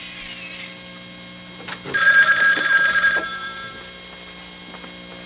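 Desk telephone bell ringing: one ring dies away about half a second in, then another ring of about a second and a half starts about two seconds in. A faint steady hum lies underneath.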